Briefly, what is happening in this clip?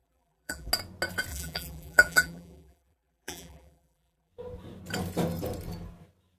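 A ceramic cup clinks against a steel pot and a glass fish bowl as water is scooped up a cupful at a time and poured into the bowl. The clinks come in a few short clusters with silent gaps between them.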